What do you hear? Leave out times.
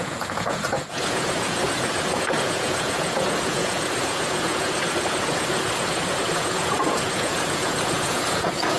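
Irregular knocks and clatters of stones and hand tools handled during cobblestone wall building, about a dozen, louder and more frequent in the first two-thirds, over a steady hiss.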